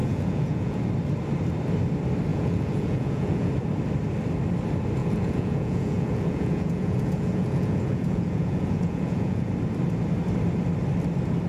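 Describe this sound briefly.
Cabin noise of an Airbus airliner in flight, heard from a window seat over the wing: the steady drone of the turbofan engine and rushing air, with a low hum running through it.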